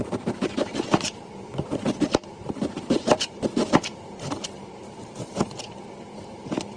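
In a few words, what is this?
knife chopping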